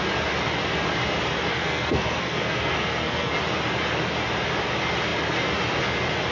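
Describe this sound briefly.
A steady, even rushing noise from a running machine holds throughout, with a few brief knocks scattered through it.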